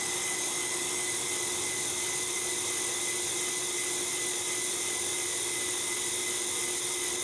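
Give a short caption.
Small electric motor of a Lego Technic 8258 crane truck running steadily through its plastic gear train as it moves the crane boom, a constant whine.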